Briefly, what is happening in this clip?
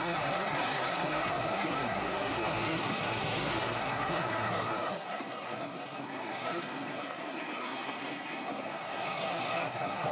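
Cessna Citation Latitude's twin turbofan engines running at low power with a steady high whine over a broad rush of jet noise.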